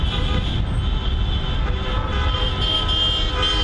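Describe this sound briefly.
Several car horns honking at once in long, overlapping blasts that stop and start again and again, from a celebrating car convoy.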